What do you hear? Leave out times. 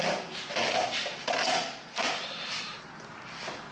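Irregular knocks, clatter and scraping noises, coming in uneven bursts throughout.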